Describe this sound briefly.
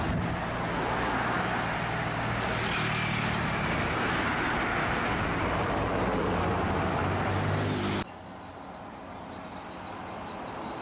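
Road traffic passing close by: buses, a truck, cars and motorcycles going by one after another, their engines and tyres swelling and fading.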